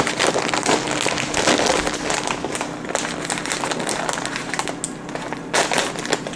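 Stuffing-mix bag crinkling and crackling as hands work at it to get it open: irregular crackles throughout, with a few sharper ones near the end.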